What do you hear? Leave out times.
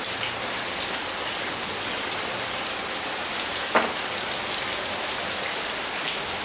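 Heavy rain pouring down steadily, a dense even hiss. A few sharp taps stand out.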